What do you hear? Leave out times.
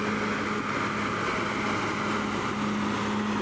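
Caterpillar D6R XL bulldozer's diesel engine running steadily under load as the dozer pushes earth with its blade.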